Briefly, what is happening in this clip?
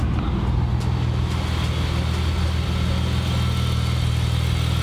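BMW E36 M3's inline-six engine idling steadily, run after a radiator replacement to check the new radiator for leaks.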